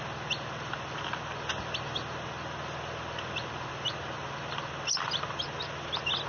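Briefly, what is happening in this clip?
Baby chicks peeping: a continual string of short, high-pitched, falling cheeps.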